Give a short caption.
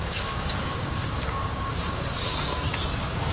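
Steady high-pitched insect chorus, with a few short, sharp clicks.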